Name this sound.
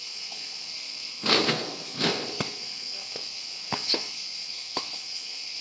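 basketball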